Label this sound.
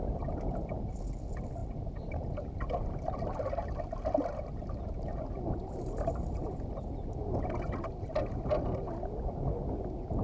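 wind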